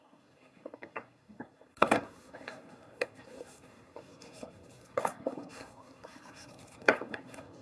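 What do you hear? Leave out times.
Wood and hand tools being handled on a wooden workbench: scattered knocks and clicks.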